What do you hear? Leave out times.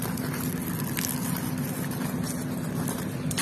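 Garden hose, boosted by a half-horsepower surface pump, spraying water onto vegetable beds: a steady low hum with many scattered crackling ticks.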